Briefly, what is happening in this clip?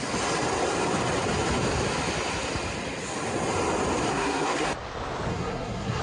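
Sea waves breaking and washing up a shell-and-pebble beach.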